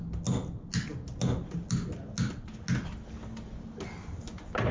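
Sharp metal-on-metal knocks from tools working on a streetcar truck's brake rigging during a brake shoe change: six in a row about two a second, then a heavier clank near the end.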